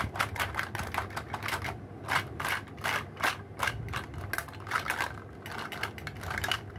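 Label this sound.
plastic toys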